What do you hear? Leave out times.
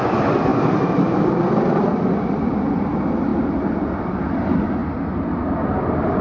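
Formation of Aermacchi MB-339 jet trainers, each with a single turbojet, flying over: a loud steady jet roar.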